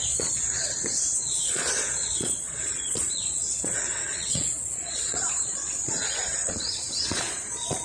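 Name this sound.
footsteps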